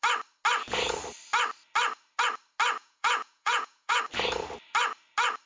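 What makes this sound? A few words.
dog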